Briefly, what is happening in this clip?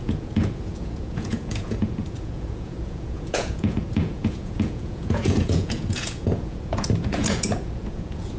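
Irregular small clicks and taps of a carbon-fibre quadcopter frame, its arms and screws being handled and fitted by hand.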